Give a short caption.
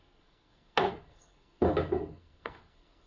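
Wooden boards knocking and shifting against a timber frame.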